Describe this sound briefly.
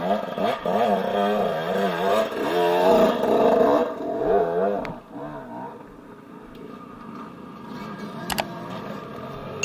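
Trail motorcycle engines revving up and down as the bikes climb a rough dirt track.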